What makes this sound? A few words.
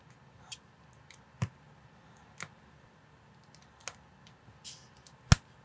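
plastic bricks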